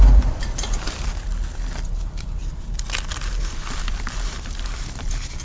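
Hands crushing and crumbling gym chalk with crunchy cornstarch centers into loose powder: soft, scattered crunching and crackling. A dull press into the powder at the start and a sharper crunch about three seconds in.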